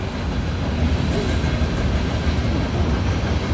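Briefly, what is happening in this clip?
Freight train of oil tank cars rolling past, a steady low rumble of wheels on the rails, the cars running quiet.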